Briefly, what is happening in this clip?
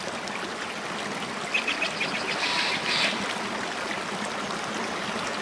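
Bird calls.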